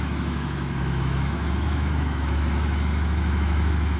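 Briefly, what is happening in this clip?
John Deere wheel loader's diesel engine working, revving up and down several times.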